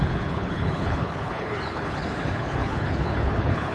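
Steady outdoor background of hiss and uneven low rumble, with a few faint bird chirps.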